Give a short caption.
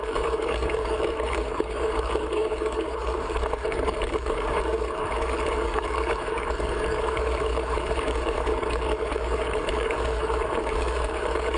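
Wind rushing over a rider-mounted camera's microphone, mixed with the mountain bike rolling and rattling over a dirt singletrack: a loud, steady noise with a low rumble.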